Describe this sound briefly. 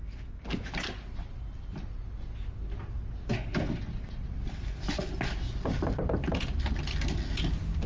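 Footsteps and an interior door being opened: scattered knocks.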